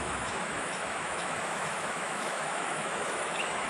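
Steady hiss of insects calling in the grass and bush, with a few faint high chirps. A single sharp knock sounds near the end.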